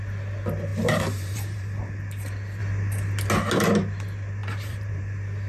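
Kitchen handling sounds over a steady low hum: a short faint rustle about half a second in, then a louder cluster of clicks and clatter just past halfway.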